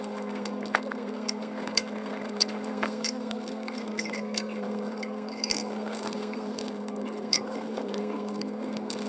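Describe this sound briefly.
Split kindling sticks being set and stacked into a steel mesh basket on top of a metal box stove: a scattered series of small wooden knocks and clicks with light metallic clinks, faint overall with a few sharper taps.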